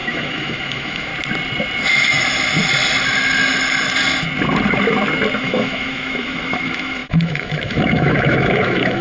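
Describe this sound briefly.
Scuba diver breathing through a regulator underwater.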